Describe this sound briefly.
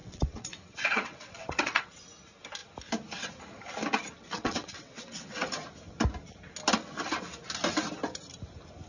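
Steel ladle and long spoon clinking and scraping against a steel serving tray and the rim of a large steel cooking pot while trotters and broth are ladled out. Irregular sharp clinks and knocks, with a few low thuds.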